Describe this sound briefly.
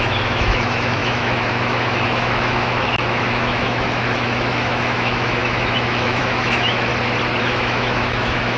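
Steady outdoor background noise picked up by a nest-cam microphone: an even hiss with a constant low hum beneath it, and a few faint, brief high sounds now and then.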